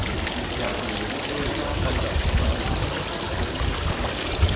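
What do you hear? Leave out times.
Water pouring from the spouts of a bronze fountain and splashing steadily into its basin.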